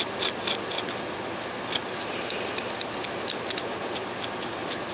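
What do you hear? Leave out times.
Fingernails scratching a flaky, dandruff-covered scalp between braids: faint, crisp scratching clicks, one sharp tick early.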